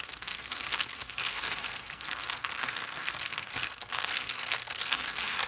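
Clear plastic packaging wrap crinkling and crackling continuously as it is handled and pulled open, with many sharp crackles.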